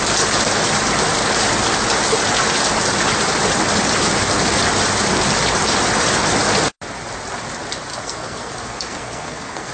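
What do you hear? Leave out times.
Steady rain falling, a dense even hiss.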